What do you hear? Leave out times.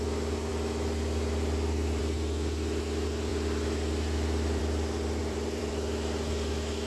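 Van's RV-4 light aircraft's piston engine and propeller running steadily in flight, heard from inside the cockpit as a constant low hum with rushing air noise over it.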